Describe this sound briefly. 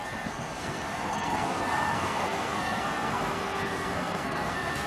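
A Wiener Linien type E2 tram with its c5 trailer passing close by, its wheels and running gear rumbling steadily on the street track.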